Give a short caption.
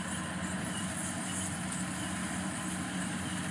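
Kubota DC-105X combine harvester running steadily under load as it cuts lodged rice: an even diesel engine drone with machinery hiss, no change in pitch.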